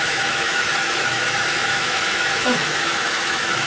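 Bathroom tap running steadily into a sink, a constant rush of water.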